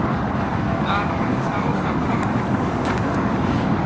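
Steady urban road-traffic noise from a busy street, with the faint voices of people talking close by.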